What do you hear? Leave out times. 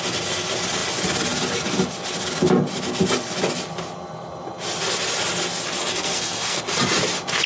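Scouring sponge scrubbing the soapy stainless steel top of a gas hob.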